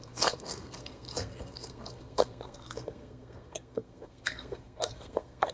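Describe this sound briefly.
Close-miked chewing and loud, irregular crunching as crispy deep-fried pork is bitten and eaten.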